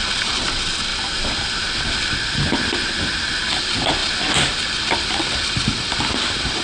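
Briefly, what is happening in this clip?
Plastic stacking rings being handled and placed on a preschool ring-stacking toy by a golden retriever's mouth.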